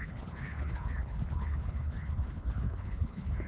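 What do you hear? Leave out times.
A steady low wind rumble on the microphone.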